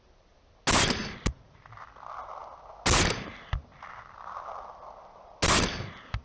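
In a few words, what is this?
rifle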